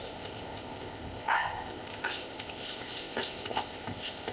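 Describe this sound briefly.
Beef and garlic frying in oil in a skillet, a quiet steady sizzle with a few clicks of the spatula against the pan.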